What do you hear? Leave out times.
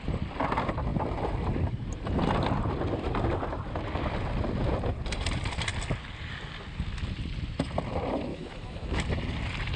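Wind buffeting the action camera's microphone over the rumble of a Canyon Torque mountain bike's tyres rolling fast down a dirt flow trail and wooden boardwalk. Sharp knocks and rattles from the bike over bumps come several times.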